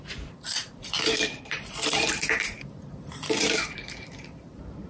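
Ice cubes tipped from a glass container into a ceramic mug of hot drip coffee, clinking against the mug and splashing into the coffee in about four bursts, the loudest around the middle.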